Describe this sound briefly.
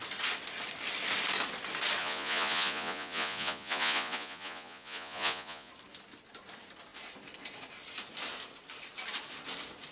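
Split-bamboo strips rustling, scraping and clicking against one another in irregular bursts as they are plaited by hand into a twill-woven winnowing basket (ajiro-mi).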